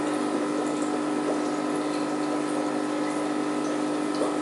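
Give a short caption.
Aquarium filter pump running: a steady hum under an even wash of bubbling water.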